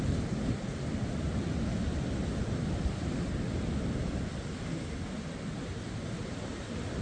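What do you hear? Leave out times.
Sea waves washing against a stepped concrete sea wall, a steady surging rush that swells and eases, with wind buffeting the microphone.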